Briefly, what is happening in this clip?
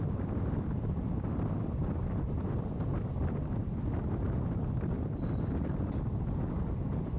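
Wind rushing over the microphone at an open train door, over the steady rumble of a train running on track, as a rake of BTPN tank wagons passes close by on the adjacent line.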